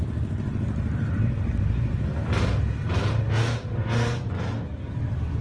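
Car engine running, a loud, steady low rumble. Four short loud bursts about half a second apart come in the middle.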